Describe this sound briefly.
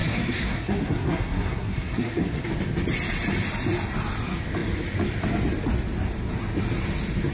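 Freight train of covered hopper cars rolling slowly past close by: a steady rumble of steel wheels on rail, with clicks over the rail joints.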